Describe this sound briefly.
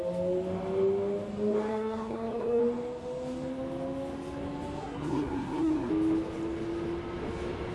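Toei 5300-series subway car's VVVF inverter and traction motors whining inside the passenger car as the train accelerates: several tones climb steadily in pitch throughout, over the rumble of the wheels on the rails.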